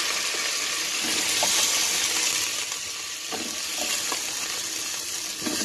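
Pork chops sizzling in hot oil in a frying pan, a steady hiss throughout. A few light knocks come from wooden tongs on the pan as the chops are lifted out.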